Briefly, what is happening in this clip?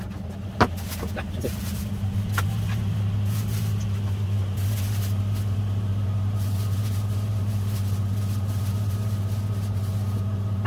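A steady low motor hum runs throughout. Around it, a basement floor drain's metal grate and sieve container are knocked and scraped on the concrete floor while being cleaned.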